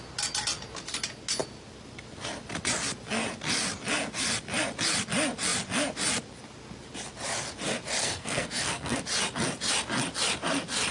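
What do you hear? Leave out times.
Hoof rasp filing a horse's hoof.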